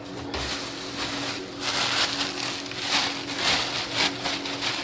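Clear plastic wrapping bag being pulled off and crumpled by hand, crinkling and crackling, with several sharper crackles in the second half. A faint steady hum runs underneath.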